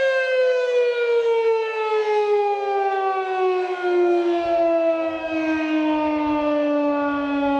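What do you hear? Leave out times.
Modified Federal Signal Model 5B single-phase fire siren wailing.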